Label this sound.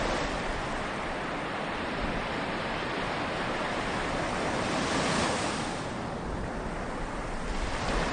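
ocean waves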